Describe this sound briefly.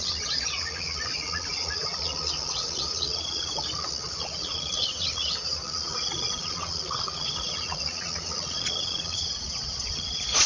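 Insects chirping steadily in wet grassland.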